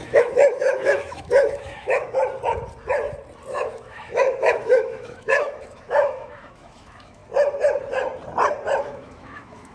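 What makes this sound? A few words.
dog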